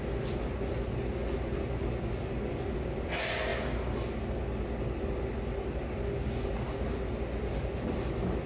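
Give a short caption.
Electric fan running steadily, used as white noise.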